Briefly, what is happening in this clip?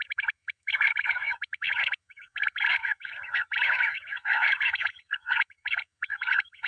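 Quail calling: rapid, buzzy rattling calls repeated in bursts with short gaps between them.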